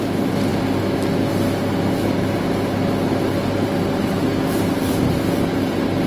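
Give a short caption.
Samsung microwave oven running: a steady, even hum while it heats a bowl of water.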